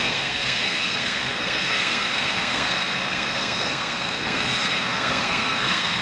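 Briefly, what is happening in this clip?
Steady, high-pitched jet whine over a rushing noise from an F-22 Raptor's auxiliary power unit, a small jet turbine, during a start attempt in which the APU fails to ignite.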